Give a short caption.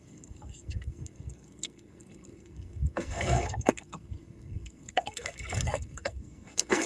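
Sea water lapping and sloshing against the hull of a small outrigger boat.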